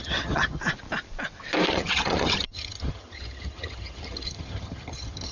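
Water splashing at the side of an aluminium jon boat as a small blue catfish goes back over the side. After a short break, a fishing reel is cranked with a loud, steady mechanical whirr that slowly fades.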